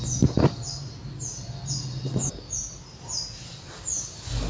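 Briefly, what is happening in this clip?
A small bird chirping faintly outside.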